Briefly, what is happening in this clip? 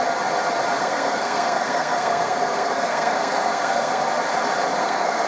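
Gas blow lamp burning steadily: an even rushing hiss with a faint steady tone, as it heats a steel rod for bending.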